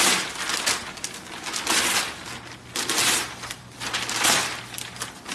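Newspaper rustling and crinkling as a golden retriever grabs the page in its mouth and pulls at it: irregular crackles with several louder swells.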